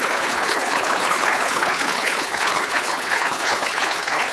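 An audience applauding: many hands clapping in a dense, steady patter.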